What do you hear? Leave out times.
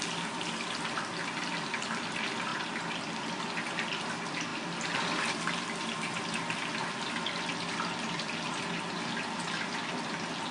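Coated fish pieces deep-frying in hot oil: a steady sizzle full of fine crackling and popping.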